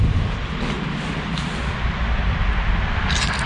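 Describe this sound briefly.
Someone walking through dry brush and frosted leaves.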